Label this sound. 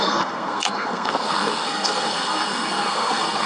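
bird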